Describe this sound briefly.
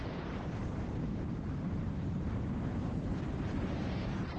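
Rotax Max Senior 125 single-cylinder two-stroke kart engine accelerating out of a corner.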